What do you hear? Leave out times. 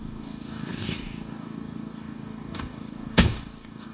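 Pneumatic nailer firing nails into a timber wall frame.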